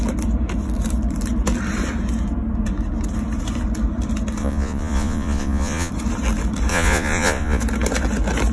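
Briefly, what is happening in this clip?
Steady low rumble of a moving train heard inside the carriage, with paper crackling, scraping and sharp clicks as the string and paper wrapper come off a boxed railway bento and the lid is lifted.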